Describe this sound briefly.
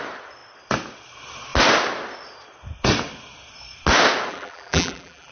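RGS 10-shot report candle firing.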